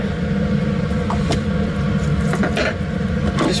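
Blower of a laminar flow cabinet running with a steady low hum, with a few light clicks and taps from metal tweezers and glass jars being handled.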